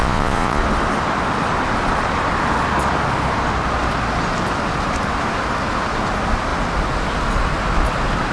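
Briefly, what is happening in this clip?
Steady road traffic on a multi-lane city street, cars driving past.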